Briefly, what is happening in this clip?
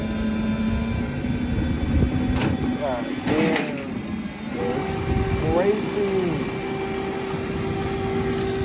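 Rollback tow truck's winch drive running with a steady whine as it drags the car up the tilted bed.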